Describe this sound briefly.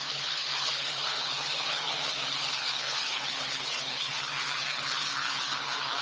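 Supermarine Spitfire fighters' V12 piston engines running at taxiing power: a steady, loud propeller-engine sound with a constant low hum underneath.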